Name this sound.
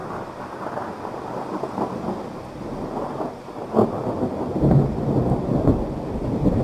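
thunder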